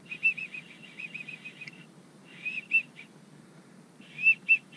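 Wigeon whistle call blown in a quick run of short, arching whistled notes, then two short pairs of notes, imitating the whistling of wigeon drakes to draw ducks to the decoys.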